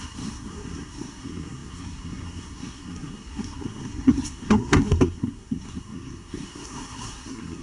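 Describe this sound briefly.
Calico mother cat purring while nursing her kittens: a steady low rumble that swells and eases.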